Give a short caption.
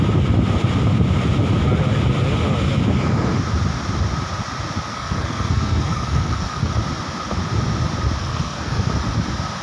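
Water pouring over a long concrete dam spillway, a steady rush, with wind buffeting the microphone.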